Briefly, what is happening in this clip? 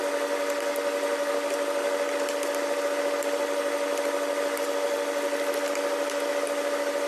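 Steady electrical hum under faint sizzling of a tomato and tuna sauce cooking in a nonstick frying pan, with scattered light ticks as a wooden spatula stirs it.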